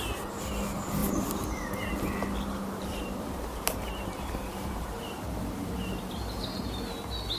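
Outdoor field recording of birds chirping: short, scattered chirps throughout, with a single sharp click about three and a half seconds in.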